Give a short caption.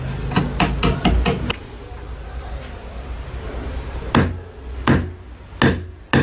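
Carving chisel paring cedar by hand with a scraping sound.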